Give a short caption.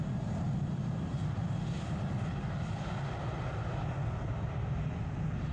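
Airbus A320's jet engines spooling up with a rising whine.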